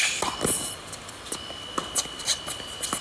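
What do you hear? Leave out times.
Tennis ball being hit with rackets and bouncing on a hard court.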